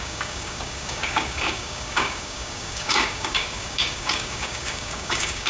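Small metal tools and engine parts being handled on a workbench: irregular light clicks and clinks, with two sharper knocks near the end.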